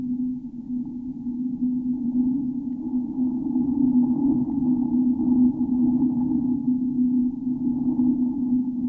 (GF) Resonant wind at the train tracks
Lom Geofón attached to unused train tracks at the Haapsalu railway station. Wind makes the metal resonate.
Recorded on a Tascam DR-100MKiii.